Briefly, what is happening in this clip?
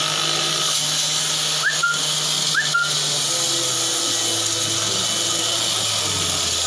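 A motor runs steadily with a low hum and a steady hiss.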